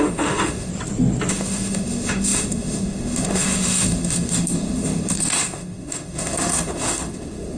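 Clicks and metallic clinks of a welding cable plug being pushed and twisted into a welder's front-panel socket, and a round metal connector being handled; one sharper click stands out about two-thirds of the way through.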